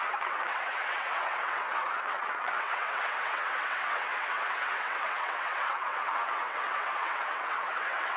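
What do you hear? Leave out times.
Steady rush of wind buffeting the microphone.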